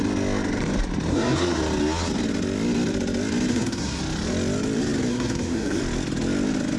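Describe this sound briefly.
Two-stroke single-cylinder engine of a KTM 250 EXC enduro bike revving up and falling back over and over under load on a steep rutted climb.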